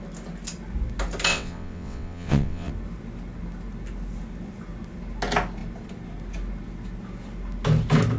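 A handful of separate light knocks and clicks from handling a small metal hinge and a marker against a wooden cage door frame, over a low steady hum. The loudest knocks come about seven and a half seconds in.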